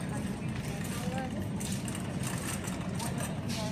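Wire shopping cart rolling over a supermarket's tiled floor: a steady low rumble from the wheels, with a few light clatters from the basket, and faint voices in the background.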